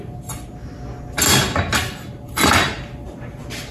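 Two short clanks of kitchenware on the counter, about one and a half seconds in and again about a second later, as a stainless-steel mixing bowl is set down and handled, with a few lighter ticks between.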